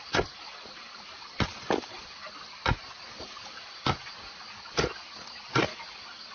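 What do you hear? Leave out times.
A series of sharp knocks, like a hand tool striking.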